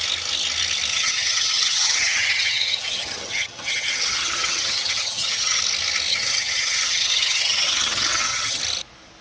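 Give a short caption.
DeWalt scroll saw running, its reciprocating blade cutting through a sheet-wood sign blank as it is fed: a steady low hum under a hiss of cutting.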